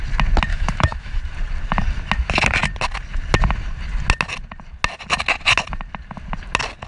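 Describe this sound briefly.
Mountain bike riding fast down a dirt singletrack: tyres scraping and crunching over dirt and roots, with frequent irregular sharp knocks and rattles from the bike, over a constant low rumble of wind on the microphone.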